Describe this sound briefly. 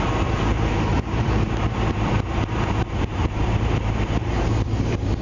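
Cessna 172 Skyhawk's four-cylinder piston engine and propeller droning steadily, heard inside the cabin with wind noise.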